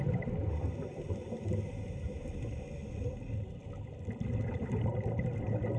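Steady, muffled low rumble of water heard underwater through a submerged camera.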